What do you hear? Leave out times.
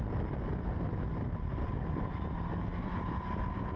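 Yamaha R1 sport bike's inline-four engine heard from on board under hard acceleration. Its pitch climbs and drops back at each gear change, several times over.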